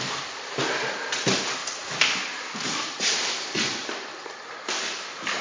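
Footsteps on a hardwood floor while walking, about one step every two-thirds of a second.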